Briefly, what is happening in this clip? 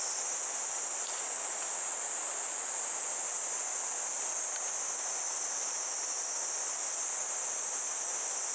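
Insects in a forest singing in a steady, high-pitched chorus that does not let up, with a few faint ticks scattered through it.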